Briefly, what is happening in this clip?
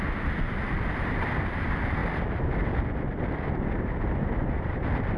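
Wind noise from the airflow of a tandem paraglider in flight, rushing and buffeting over the camera microphone. It is loud and steady.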